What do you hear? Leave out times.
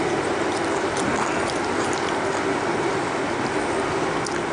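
Fingers mixing rice and curry on a steel plate: scattered light clicks and squelches over a steady low hum.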